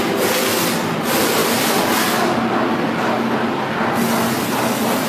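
Hiss of compressed air from a pneumatic hot stamping machine, coming in several surges of about a second each, with a couple of small clicks near the end.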